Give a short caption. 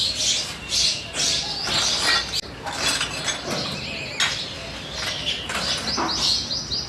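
Sparrow nestlings begging at the nest: a rapid, continuous stream of short, high cheeps while being fed, with a few brief clicks in between.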